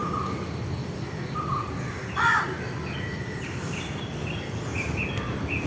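Birds calling over a low, steady outdoor rumble: short scattered calls, with one louder call about two and a half seconds in.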